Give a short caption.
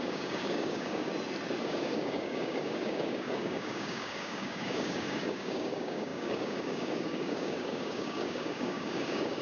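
Cars of a very long CN intermodal freight train rolling past: the steady rolling noise of steel wheels on rail.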